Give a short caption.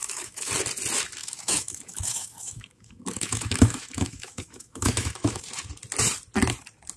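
Wrapping paper being crinkled and torn off a gift box in irregular handfuls, with brief pauses.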